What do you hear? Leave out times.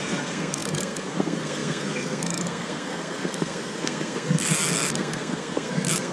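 Steady rushing noise of wind on the microphone, with a few brief high rustles.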